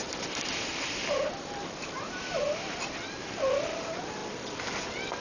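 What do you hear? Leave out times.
Young Ragdoll kitten mewing: a string of short, thin mews.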